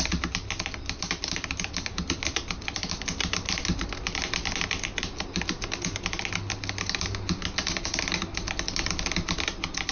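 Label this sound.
mechanical keyboard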